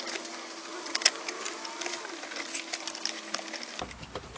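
Light plastic clicks and rattles, many small scattered ones, from a 1999 Toyota 4Runner's instrument cluster as it is eased out of the dash and its wiring connectors are worked loose. Some low rumbling of handling joins in about three and a half seconds in.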